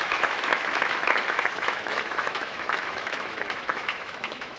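An audience applauding, a dense spread of many hands clapping that gradually thins and dies down over the last couple of seconds.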